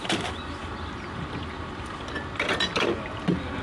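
Drink containers being handled and set down: scattered light clinks and knocks, one shortly after the start and a quick cluster near the end.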